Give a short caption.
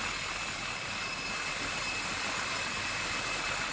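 Steady aircraft engine noise with a constant high-pitched whine, heard from on board.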